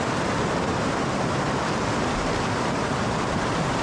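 White-water river rapids rushing steadily close by, a continuous even roar of churning water.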